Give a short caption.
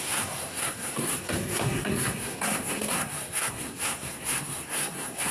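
PVC pipe and wire being handled and worked by hand, with irregular plastic clicks, knocks and rubbing.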